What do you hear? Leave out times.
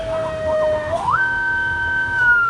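Emergency vehicle sirens sounding together.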